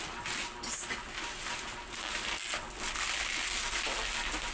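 Bubble-wrap packaging crinkling and rustling as it is handled and a box is pulled out of it, with a few sharper crackles.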